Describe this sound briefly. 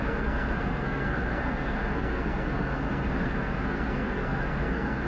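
Fire truck's diesel engine running steadily, a low even hum picked up by the dashcam in the cab.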